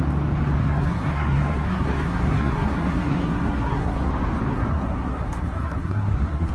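Low, steady rumble of a motor vehicle's engine, with a hum that holds for a few seconds and then drops lower near the end.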